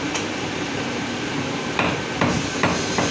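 Butcher's cleaver chopping mutton on a wooden log chopping block: three quick chops at the start, then four more chops about one and a half seconds in.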